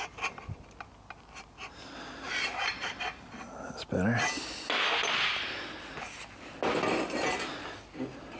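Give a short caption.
Stainless steel exhaust tubing and pipe bends clinking and knocking as they are handled.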